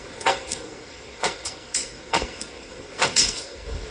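A series of short, sharp knocks or taps at uneven intervals, about seven in all, with the last loud pair near the end.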